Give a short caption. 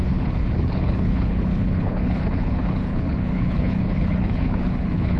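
A vehicle's engine running at a steady speed under way, with a constant low hum and road noise.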